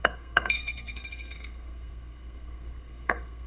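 Glass jar clinking while ingredients are put into it: two sharp taps, then a high ringing clink that hangs for about a second, and another knock about three seconds in.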